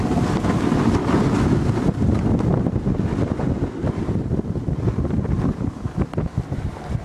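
Wind noise on the microphone of a moving snowboarder, over the hiss and scrape of a snowboard sliding over snow. The noise is rough and unsteady, rising and falling throughout.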